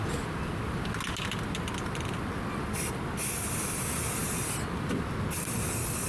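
Aerosol spray paint can spraying through a stencil in short bursts of hiss, three in the second half, with a few light clicks about a second in.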